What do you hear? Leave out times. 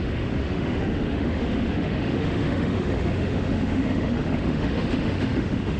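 Double-stack intermodal container train rolling past: a steady rumble of steel wheels on rail, with clickety-clack as the well cars' wheels pass over rail joints.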